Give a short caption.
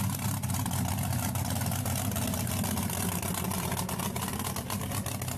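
Loud engine of a modified pulling truck running steadily at an even speed, with no revving.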